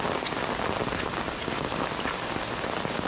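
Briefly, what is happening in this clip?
Steady rain falling, with the ticks of single drops striking close by.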